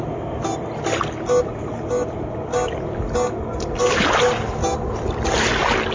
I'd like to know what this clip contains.
Soundscapes > Nature
Ambient guitar sound next to Danube River
I recorded this sequence playing guitar next to the river , just 1 meter away